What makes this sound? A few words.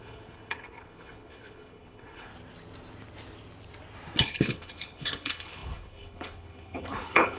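pipe fittings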